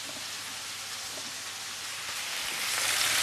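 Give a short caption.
Veal pieces frying in butter.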